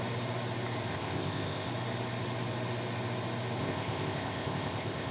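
Steady drone of a work hood's exhaust fan: a constant low hum with an even hiss over it. One faint light tick about a second in.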